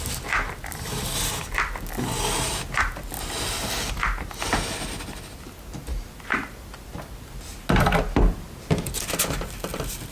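A hot glue gun is worked along a foam board seam. Its trigger gives a sharp click about every second, four times, with a soft hiss between clicks. Midway there are a couple of dull knocks as the foam board sides are folded in and pressed down, then light handling ticks.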